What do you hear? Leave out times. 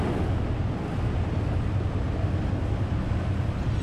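Steady, loud noise of motor vehicles and engines.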